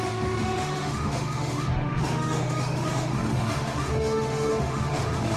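Police siren in a fast yelp, rising and falling about three times a second, starting about half a second in, over the steady running of a car engine at speed.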